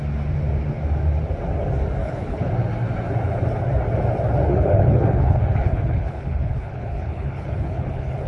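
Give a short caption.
Steady low engine rumble that swells and fades.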